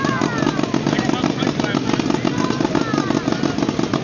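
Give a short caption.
Autocross car engine running loudly and steadily, with a fast, even pulse.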